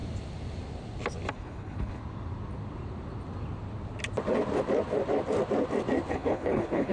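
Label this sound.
surf wax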